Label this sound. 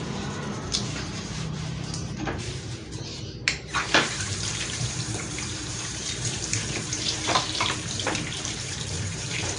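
household cleaning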